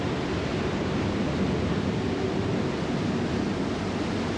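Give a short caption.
Steady rush of wind and churned water from a passenger ferry under way.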